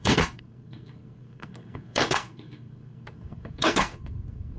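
Pneumatic finish nailer firing finishing nails through a thin hardboard backing, three sharp shots about two seconds apart.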